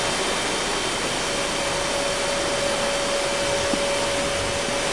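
Steady background hiss with a faint, constant whine at one pitch; nothing else happens.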